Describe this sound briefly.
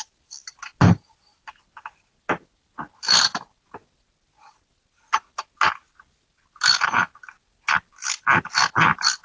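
Ratchet wrench clicking in short, uneven strokes as bolts on a piston sprayer pump are tightened.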